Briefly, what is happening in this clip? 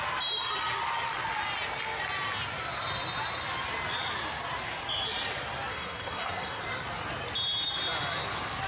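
Busy volleyball tournament hall: many overlapping voices of players and spectators, short sneaker squeaks on the court floor and ball contacts during a rally.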